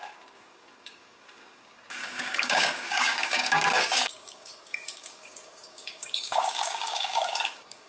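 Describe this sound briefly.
Kitchen preparation sounds in several short bursts with quiet gaps between: a steel pot, a glass bowl and utensils clinking and clattering, and liquid being poured and stirred.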